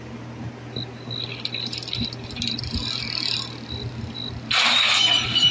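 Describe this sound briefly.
Night ambience with crickets chirping and a motorcycle pulling into a driveway.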